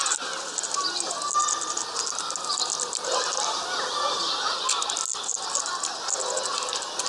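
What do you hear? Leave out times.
Hawfinch at a seed feeder, with sharp, irregular clicks and cracks as its heavy bill works sunflower seeds. A faint steady background murmur runs underneath.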